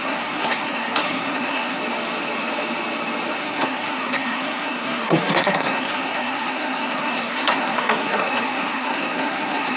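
Small metallic clicks and clinks as the thermostat rod and element fittings are handled and seated in the flange of an electric water heater, loudest in a short cluster about five seconds in. A steady background hum runs underneath.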